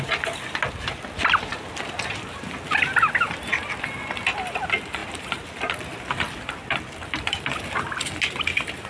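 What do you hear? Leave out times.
Flock of domestic turkeys calling while they forage.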